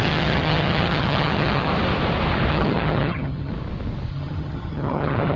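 Wind buffeting the microphone while skiing fast, over the hiss of Armada Declivity 92 Ti skis sliding and scraping across snow. The hiss drops away about three seconds in and comes back about two seconds later, while the low wind rumble carries on.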